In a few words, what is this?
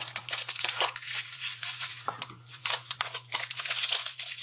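tea packaging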